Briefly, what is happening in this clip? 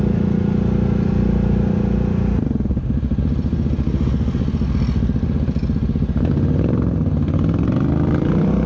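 ATV engine running steadily while riding a dirt trail.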